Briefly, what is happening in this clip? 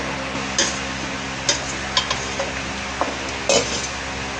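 A utensil clinking and scraping against a stainless steel pot and a ceramic bowl, in irregular sharp clinks, over a steady low hum.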